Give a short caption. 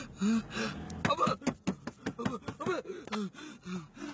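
Voices calling out in short, loud exclamations.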